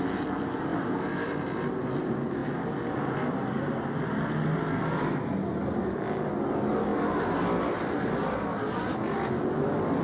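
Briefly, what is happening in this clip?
A pack of BriSCA F1 stock cars racing, their V8 engines making a loud, dense, continuous engine noise that rises and falls a little as cars pass.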